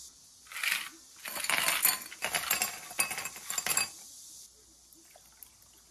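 Ice cubes tipped from a plastic scoop into glass tumblers, with a short rattle about a second in, then a dense run of clinking against the glass until about four seconds in. Water is then poured faintly from a plastic bottle over the ice.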